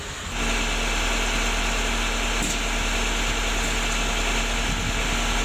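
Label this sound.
truck engine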